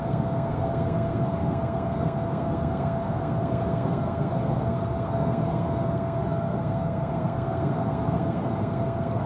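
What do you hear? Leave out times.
Steady road and tyre noise of a car driving at highway speed, heard inside the cabin, with a constant mid-pitched whine underneath.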